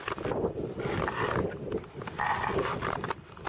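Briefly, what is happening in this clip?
Nordic touring skate blades on lake ice.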